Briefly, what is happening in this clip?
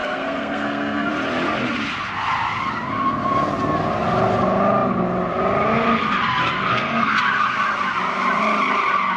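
A drifting car's tyres screech without a break, while its engine revs up and down over and over.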